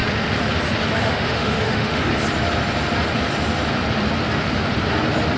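Bus engine and road noise heard inside the driver's cab while cruising: a steady, loud low rumble with no change in pace.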